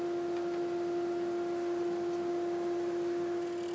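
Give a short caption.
Excalibur scroll saw running with a steady hum while its blade cuts through a wooden board.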